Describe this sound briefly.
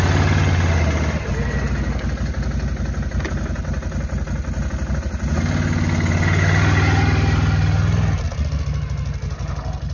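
A few clicks.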